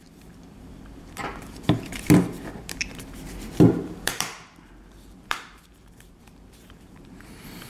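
Sharp clicks and knocks of a Palm M515 handheld's metal back casing being snapped into place and handled, a string of separate strikes with the loudest about two and three and a half seconds in.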